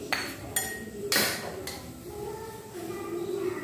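Metal ladle knocking and clinking against a cooking pot and a ceramic bowl as cooked mustard-green and tofu soup is dished out: four sharp knocks in the first two seconds, the loudest with a short ring.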